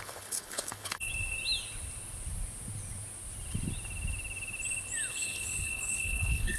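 Footsteps crunching on loose stones for about the first second, then open-country ambience: a steady high insect drone, a fast trilling note repeating on and off, short bird chirps, and low wind rumble.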